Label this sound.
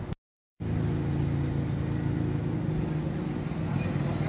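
sewing machine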